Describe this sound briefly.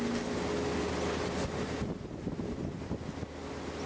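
A tour boat's engine drones steadily under wind rushing on the microphone.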